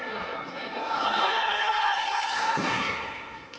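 Balls bouncing on a sports-hall floor: a few quick thuds right at the start and another about two and a half seconds in, ringing in the large hall, with a voice calling out loudly in between.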